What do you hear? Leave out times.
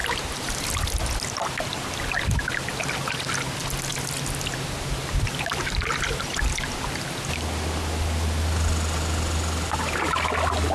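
Canoe paddle strokes in calm lake water.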